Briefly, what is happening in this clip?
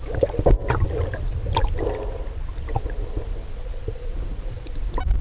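Water sloshing and gurgling around an underwater camera, with a low rumble and scattered sharp knocks and clicks.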